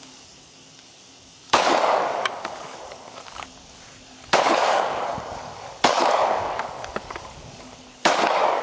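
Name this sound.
pistol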